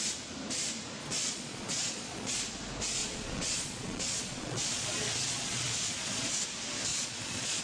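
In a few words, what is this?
packaging machine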